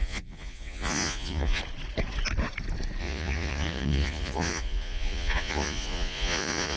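Ocean surf breaking and washing on a beach, with gusts of wind buffeting the microphone.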